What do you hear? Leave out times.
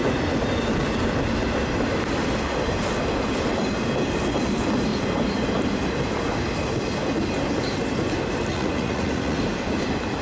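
Freight train of ballast side-dump cars rolling past, with a steady rumble and wheels clattering over the rail joints.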